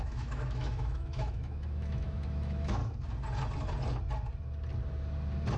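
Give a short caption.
Cat 304E2 mini excavator's diesel engine running steadily under hydraulic load, heard from inside the cab.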